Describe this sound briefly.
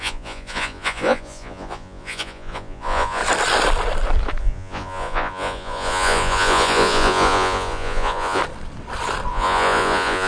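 A WLToys 124019 RC buggy driving on loose gravel: the electric motor whines steadily while stones crackle and click under the tyres, with wind rumbling on the microphone.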